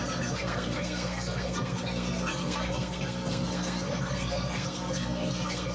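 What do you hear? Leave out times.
Aquarium air-driven filtration bubbling: streams of air bubbles rising and breaking at the water surface, a steady trickling, dripping fizz, over a low steady hum.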